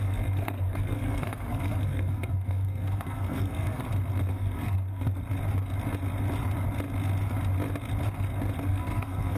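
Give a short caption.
Wind and road noise from a bicycle in motion, picked up by a GoPro Hero 2 clamped to the seat post: a loud, steady rush with a constant low hum underneath.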